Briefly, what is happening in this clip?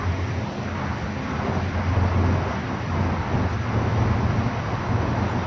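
Steady outdoor background rumble.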